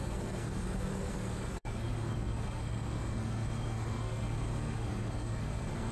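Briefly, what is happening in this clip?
Carpet overlocking machine line and its suction extractor running together, a loud, steady machine hum and hiss with no change in speed.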